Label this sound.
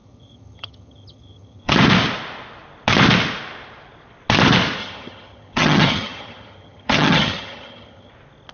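rifle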